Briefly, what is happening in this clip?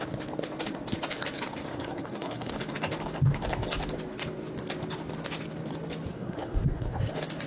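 Close-up eating sounds of fried fish being chewed.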